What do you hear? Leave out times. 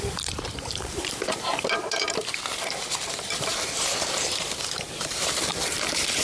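Close-miked eating: several people biting and chewing pieces of braised spicy chicken leg, with short sharp clicks of chopsticks against bowls.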